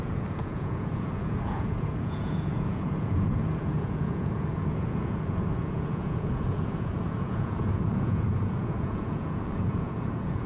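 Steady road noise inside a moving car's cabin: engine and tyre rumble at cruising speed.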